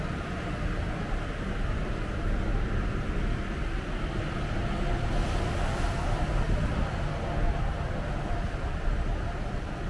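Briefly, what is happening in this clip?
Steady low rumble and hiss of open-deck ambience on a cruise ship, with no distinct events.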